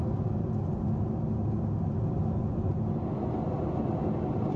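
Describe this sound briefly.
Steady in-flight cabin noise of a Boeing 747-8 heard from a window seat beside the wing: a deep, even rumble of the engines and rushing air.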